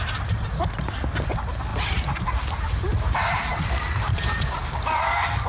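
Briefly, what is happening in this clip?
Chickens clucking.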